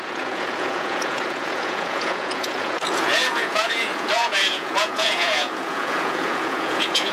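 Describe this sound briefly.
Steady road and engine noise of a moving car, heard from inside the cabin.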